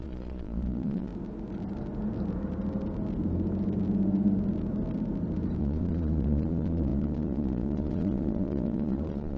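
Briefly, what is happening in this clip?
Car engine and road noise heard from inside the cabin while driving, a steady low rumble.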